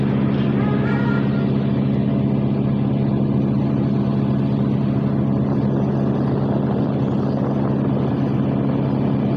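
Steady low drone of a large passenger ship's engines heard on the open deck: a constant hum with a rushing noise over it.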